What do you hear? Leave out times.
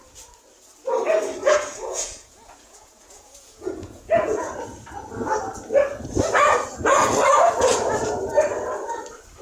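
Several dogs barking and yipping in short, irregular bouts.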